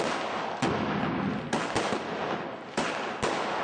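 Aerial fireworks bursting overhead: about six sharp bangs at uneven intervals, some in close pairs, each fading out in a noisy tail.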